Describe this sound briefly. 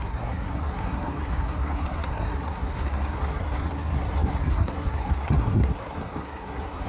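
Wind rumbling on the microphone.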